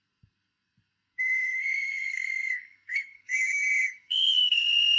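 A person whistling a short run of notes through the lips: after about a second and a half of quiet comes one long note, a short one, then several more, the last ones higher in pitch.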